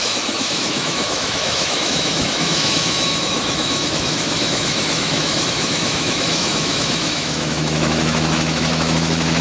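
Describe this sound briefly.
Bell 206 JetRanger helicopter running on the ground.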